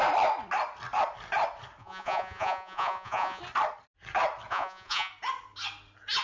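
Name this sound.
dog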